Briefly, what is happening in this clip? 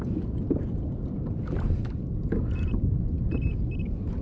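Wind rumbling on the microphone and water sloshing against a fishing kayak's hull, with frequent small knocks and clicks and a few short high chirps scattered through.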